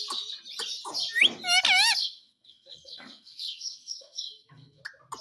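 Indian ringneck parrot calling and chattering in rapid high-pitched notes, loudest about one and a half seconds in with a rising whistle and a wavering whistled note. After that come softer chatter and a few short clicks near the end.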